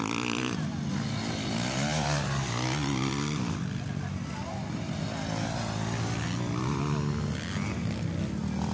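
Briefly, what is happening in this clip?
Several 150 cc-class motocross dirt bikes racing past, their engines revving up and down as they pass and fade, over the chatter of a crowd.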